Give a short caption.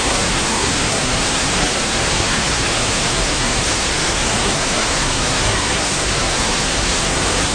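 Steady, even hiss like static, with no other sound: the recording's background noise while the narrator is silent.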